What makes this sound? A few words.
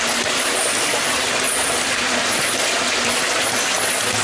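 brook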